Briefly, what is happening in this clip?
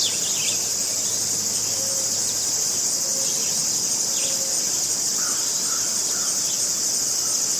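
Steady high-pitched drone of singing insects such as crickets.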